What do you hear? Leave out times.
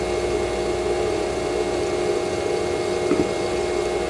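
Laser Stars star projector running, its small wheel motor making a steady hum with a few even tones. The wheel is turning again now that a broken wire has been resoldered.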